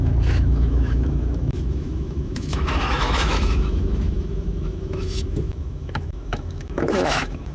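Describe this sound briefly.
Handling noise as merchandise is moved around and set down on a shelf: scraping and rubbing with a few light knocks, over a low steady hum.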